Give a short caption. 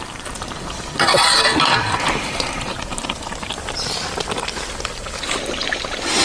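Broth being ladled and poured over a whole chicken in a steel wok, with scattered clicks and knocks of the ladle and handling.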